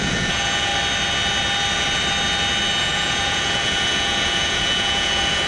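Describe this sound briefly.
Boeing CH-47 Chinook's turbine engines and rotors heard from inside the cabin: a steady high whine over loud rushing noise.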